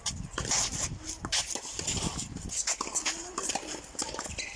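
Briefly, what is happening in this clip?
Tennis rally on a clay court: sharp racket-on-ball strikes and ball bounces, mixed with players' shoes scuffing and stepping on the clay.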